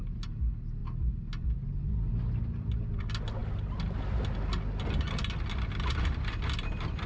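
Pickup truck engine running as the truck pulls the emptied boat trailer up the launch ramp. A few clicks early on, then a dense rattling clatter from about three and a half seconds in.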